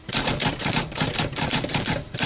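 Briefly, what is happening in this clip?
Typewriter typing.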